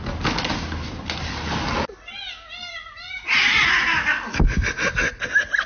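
A cat rustling about in a plastic shopping bag, then a cat's wavering yowl, repeated several times. After it comes a noisy scuffle between two cats, with a sharp thump about four and a half seconds in and a few short chirps.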